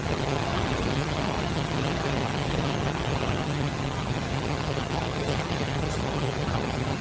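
Steady hiss of rain mixed with the low, even hum of a standing MTR Dalian diesel locomotive's engine idling.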